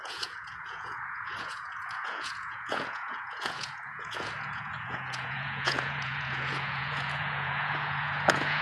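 Footsteps scuffing and crunching on a gritty concrete slab, about one step a second, over a steady outdoor hiss. A low steady hum comes in about halfway through.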